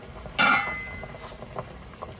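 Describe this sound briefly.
Pork boiling in a large stockpot on a gas hob, with a steady low bubbling.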